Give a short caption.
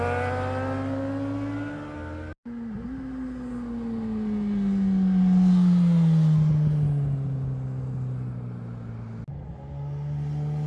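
Sport motorcycle engines passing through a tight hairpin, one bike after another. The engine note climbs as a bike accelerates out of the bend and falls steadily in the last pass.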